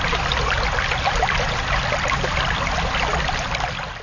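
Running water, like a small stream babbling, holding steady and fading out at the end.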